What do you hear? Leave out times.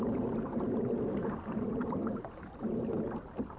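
Fishing kayak moving along the water: its drive makes a steady droning hum over water noise against the hull.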